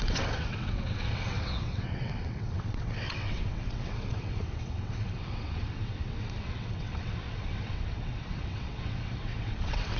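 Steady low rumble of wind buffeting the microphone, with a few sharp clicks from handling the fishing rod and baitcasting reel.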